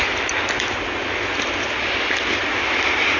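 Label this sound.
footsteps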